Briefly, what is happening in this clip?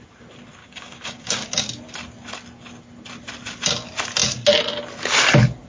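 Roasted chickpeas dropping a few at a time from a snack pouch onto a stainless steel scale tray, landing as scattered irregular clicks and clatters.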